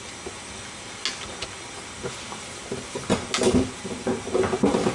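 A few light clicks and knocks over a quiet room: one sharp click about a second in, then a cluster of small knocks, the loudest about three and a half seconds in.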